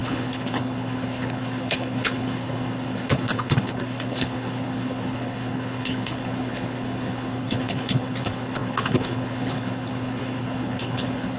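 Computer keyboard typing, faint, in short bursts of keystrokes with pauses between them, over a steady low electrical hum.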